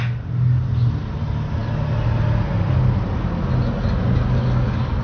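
Smoke tester running steadily with a low hum and a faint even hiss, feeding low-pressure smoke into the engine's intake system during a vacuum-leak test. One sharp click just after the start.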